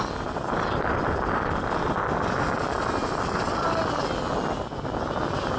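Wind buffeting the microphone in a steady rush, with the faint whine of a remote-control aircraft's motors and propellers gliding up and down in pitch near the middle.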